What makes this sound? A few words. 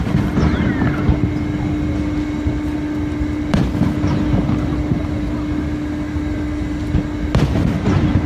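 fireworks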